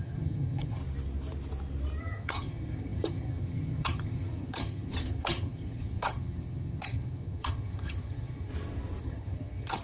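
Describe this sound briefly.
Fluffy glitter slime made from shampoo being pressed and poked by fingers, giving irregularly spaced sharp pops and clicks, about two dozen, as trapped air pockets burst.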